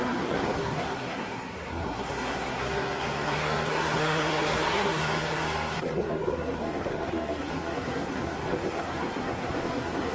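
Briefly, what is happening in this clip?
Kubota tractor's diesel engine running hard while the loader-mounted snow plow pushes wet, heavy snow.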